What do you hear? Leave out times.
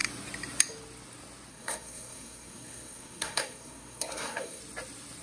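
Metal tongs stirring in a cast-iron skillet.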